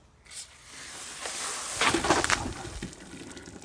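Fizzy cola gushing out of an upturned plastic soda bottle and splashing. The hiss builds up, is loudest about two seconds in, then tails off.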